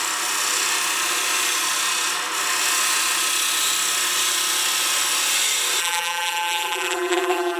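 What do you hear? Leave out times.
Wood lathe turning a softwood blank while a gouge takes fine cuts across it, giving a continuous shaving noise.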